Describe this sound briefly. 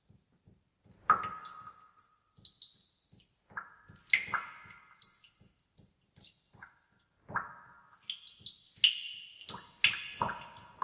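Water dripping in a bathtub.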